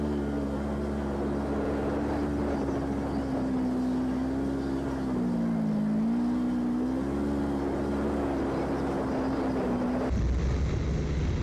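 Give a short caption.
Polaris RZR side-by-side engine running on a dirt trail, its pitch rising and falling with the throttle.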